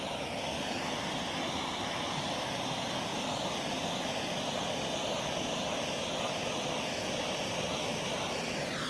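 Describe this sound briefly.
Handheld gas torch burning with a steady blue-flame hiss, its tone wavering as the flame is swept back and forth, heat-shrinking window tint film to fit a car's curved rear glass.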